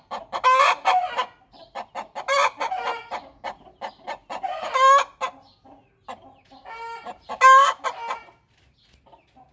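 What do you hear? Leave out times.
A domestic hen cackling.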